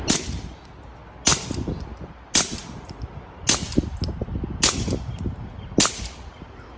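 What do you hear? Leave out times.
Ruger Mark IV 22/45 Lite .22LR pistol firing through a SilencerCo Sparrow rimfire suppressor.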